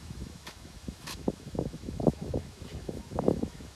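Wind buffeting a phone's microphone: an irregular low rumble that comes and goes in gusts.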